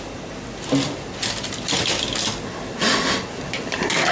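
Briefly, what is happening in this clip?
Injection-moulded plastic model-kit sprues clicking and rattling as they are handled, in a string of short irregular clicks with rustling bursts.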